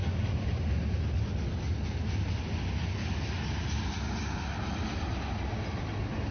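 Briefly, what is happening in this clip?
Freight cars of a mixed train rolling past at close range: a steady, loud rumble of steel wheels on the rails that carries on unbroken.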